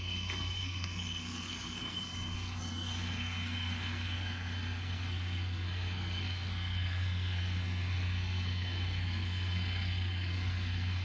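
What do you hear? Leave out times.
Chichibu Railway 7500-series electric train standing at the platform with its onboard equipment running: a steady low hum and a constant high-pitched whine.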